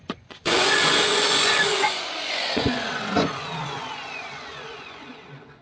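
Stanley circular saw running, then switched off and coasting down: a falling whine that fades away over about five seconds. Two sharp knocks come near the middle.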